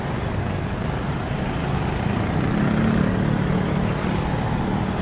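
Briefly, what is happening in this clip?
Motorcycle on the move, heard from the rider's seat: steady engine and road noise, with traffic around.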